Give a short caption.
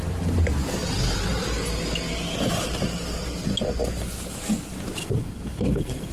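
Plastic under-dash trim panel being handled and pressed back into place, giving scattered clicks, taps and knocks of plastic.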